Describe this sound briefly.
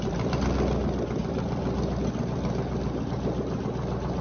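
GM L96 6.0-litre V8 running steadily on an engine stand, wired standalone to an E78 computer, on its first successful start.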